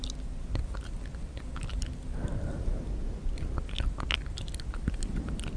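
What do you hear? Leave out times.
Fingers picking and rubbing a wad of fluffy white fibre close to the microphone: a dense, irregular run of small crisp crackles and clicks.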